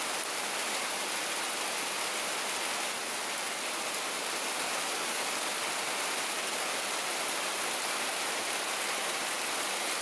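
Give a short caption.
Intense summer downpour: heavy rain falling on the forest canopy, a steady dense hiss that slowly grows louder.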